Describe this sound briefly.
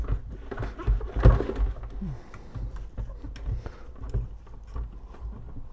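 Paper towel wiping the inside of a hot-air popcorn popper: irregular rubbing and scuffing with occasional light knocks from handling the machine.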